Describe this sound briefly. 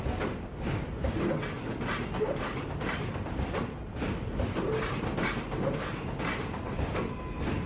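New York City Subway 7 train of R188 cars rolling past on elevated track, its wheels clicking over the rail joints in a quick, uneven rhythm over a continuous rumble.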